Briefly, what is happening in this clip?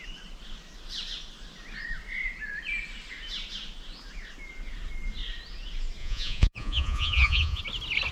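A flock of baby chicks peeping.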